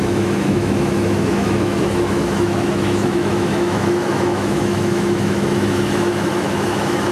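KiHa 58 diesel railcar's DMH17H engines running steadily as the train travels at speed, heard from inside the passenger cabin. A constant drone with two held tones over the rumble of the wheels on the rails.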